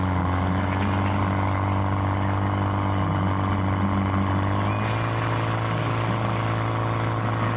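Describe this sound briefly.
Portable fire pump engine running hard, driving water out through the hoses to the jets.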